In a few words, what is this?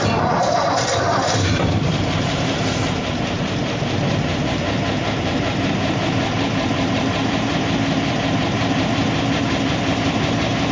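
truck engine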